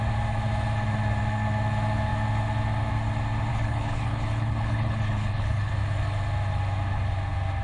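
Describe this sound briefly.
Kymco Citycom S 300i scooter's single-cylinder engine running steadily at road speed, with wind rushing over the microphone.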